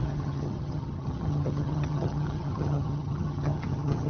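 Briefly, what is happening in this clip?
Steady low rumble and hiss of a boat at sea, with a few faint ticks and rustles of fishing line and a hook being handled while a knot is tied.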